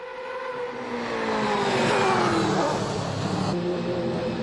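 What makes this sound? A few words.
race car engine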